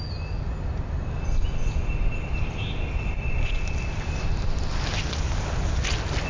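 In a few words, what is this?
crow call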